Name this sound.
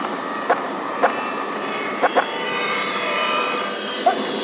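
hand clap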